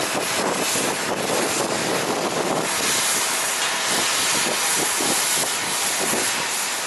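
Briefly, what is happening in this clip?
Jet airliner engines running, a steady, even noise across the apron.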